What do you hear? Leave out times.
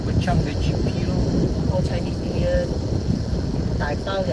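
Low, steady engine and tyre rumble inside a car's cabin as it drives slowly. Faint short snatches of voices come over it a few times.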